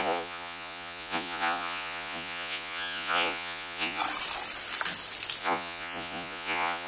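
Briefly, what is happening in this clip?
Battered chicken pakodi deep-frying in hot oil with a steady sizzle, while a long metal spoon stirs the pieces and knocks or scrapes against the pan several times.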